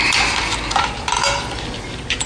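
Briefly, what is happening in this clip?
Handling noise of ceiling fan wires being fed through the metal yoke on the fan motor.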